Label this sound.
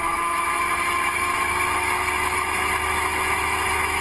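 motorcycle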